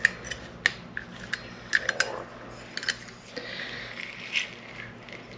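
Hinged metal hand-held lemon squeezer being worked: a run of small, sharp metal clicks and clinks as the lemon half is set in and the handles close, then a softer squishing about four seconds in as the lemon is pressed.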